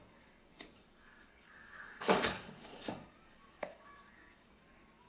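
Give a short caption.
A spoon knocking against steel as thick ground urad dal batter is scooped into a steel bowl: about six sharp knocks.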